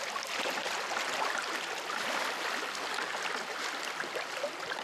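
Water rushing and splashing along the hull of a moving boat: a steady wash of noise with many small splashes through it.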